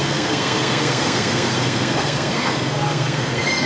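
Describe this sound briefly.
Busy street ambience.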